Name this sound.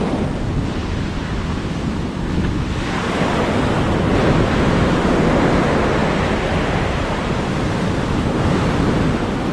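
ocean waves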